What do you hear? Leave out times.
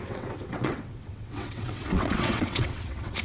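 Cardboard boxes and plastic-wrapped packaging being handled: rustling and scraping.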